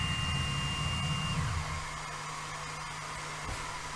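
Stepper motors of a Genmitsu Jinsoku LC40 laser engraver whine and buzz as the laser head homes. The whine glides down and stops about one and a half seconds in. The machine's fan then hums steadily, with a couple of knocks near the end.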